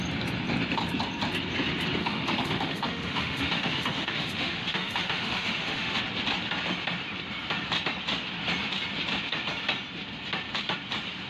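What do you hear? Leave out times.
Passenger train coaches rolling past at close range, their steel wheels clicking over rail joints in a fast, steady clickety-clack.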